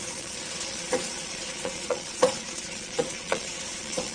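Diced boneless chicken sizzling in oil in a nonstick wok. A wooden spatula stirs it, knocking and scraping against the pan about twice a second at an uneven pace.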